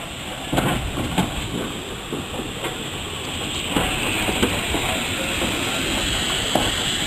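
Small saddle-tank steam locomotive moving slowly past at close range, with a few sharp knocks and clanks from its running gear and wheels on the track. A steam hiss grows louder from about halfway through as it draws level.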